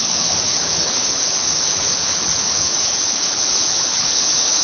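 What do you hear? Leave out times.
A chorus of several Tibicen (Neotibicen) cicada species singing in the trees: a loud, steady, high-pitched buzzing drone that grows slightly louder over the stretch.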